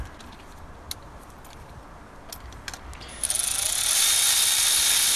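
Milwaukee cordless electric ratchet driving a new spark plug into the cylinder head. It starts a little past halfway, rises briefly in pitch as the motor spins up, then whirs steadily. Before it there are a few faint clicks of handling.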